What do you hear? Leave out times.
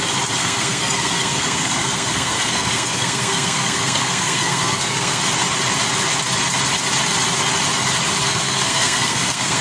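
GreenStar rice combine harvester's engine running steadily under load while cutting and threshing rice.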